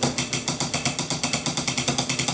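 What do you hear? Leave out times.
Wooden drumsticks playing a double stroke roll on a closed aluminium bait mold, with a metallic ring.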